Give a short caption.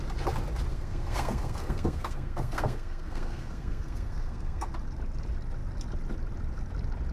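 A 115-hp Yamaha outboard running at trolling speed, heard with wind and water noise as a steady low rumble.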